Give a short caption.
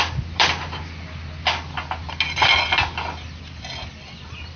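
Steel reinforcing bars clanking and knocking as they are handled for bending, with a few sharp metallic strikes.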